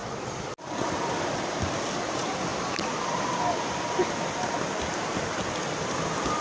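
Steady rushing of water from the falls and the stream below the forest path, with a sharp click about two and a half seconds in. The sound cuts out for an instant about half a second in.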